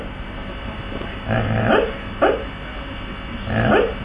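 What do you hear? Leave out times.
A husky making muffled woofs and yips while it sleeps: about six short calls, each falling in pitch, some in quick pairs and two of them drawn out a little longer.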